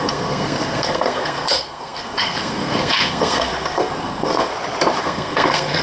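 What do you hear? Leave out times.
Irregular small clicks and clinks of hand tools and metal bolts as motorcycle fairing fasteners are undone and the plastic fairing is worked loose.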